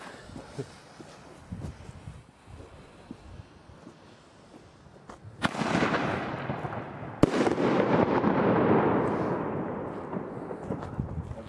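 Firework fuse fizzing for about five and a half seconds. Then a Pyroland BKS 1 single-shot mortar tube fires with a sharp crack, its shell rising with a hissing, sparking tail, and bursts with a loud bang about two seconds later. A hiss follows and fades away over the next few seconds.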